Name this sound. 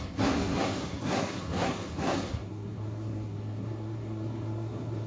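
car engine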